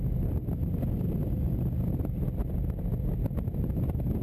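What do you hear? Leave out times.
Indian V-twin motorcycle cruising at a steady highway speed. The engine's even drone is mixed with wind rushing over the handlebar-mounted microphone.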